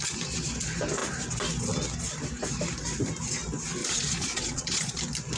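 Trading cards being slid and flicked one behind another in the hands: soft papery rustling with scattered light clicks.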